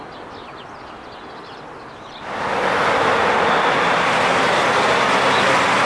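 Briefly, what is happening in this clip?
Scattered bird chirps over faint outdoor background.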